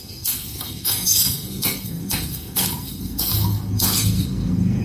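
Scratchy strokes on dirt ground, repeating about twice a second. A low hum comes in about three and a half seconds in.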